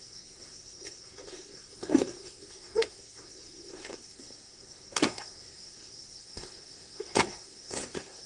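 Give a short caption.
Steady high-pitched insect chorus with scattered sharp clicks and snaps.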